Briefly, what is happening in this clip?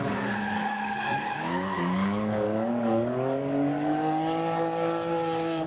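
Drift cars' engines revving hard, their pitch sweeping up and down as they slide past, with tyres squealing and skidding.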